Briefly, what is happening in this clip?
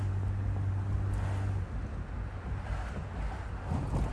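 Car driving with a window open.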